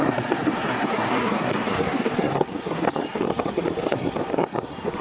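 Surf breaking on a sandy beach in a force 6 onshore sea breeze, with the wind buffeting the microphone. A dense, steady wash eases about halfway through into choppier, gusty buffeting.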